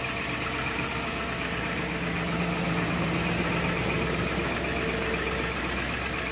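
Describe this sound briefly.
Ford F-250 Super Duty's 7.3-litre Power Stroke V8 turbo-diesel idling steadily just after a cold start, unwarmed and without a block heater on number 2 diesel, running a little rough.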